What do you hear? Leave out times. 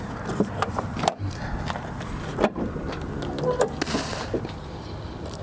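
Tilt hood of a semi-truck tractor being unlatched and swung open: a few scattered clicks and knocks from the hood latches and hood over a steady background hiss.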